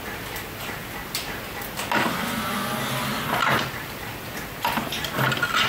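A few faint, irregular clicks from a Sony CDP-X779ES CD player as its open/close button is pressed, the loudest about three and a half seconds in, over a faint low hum.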